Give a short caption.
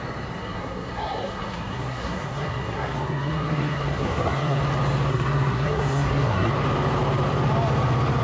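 NJ Transit bilevel commuter coaches rolling past at close range.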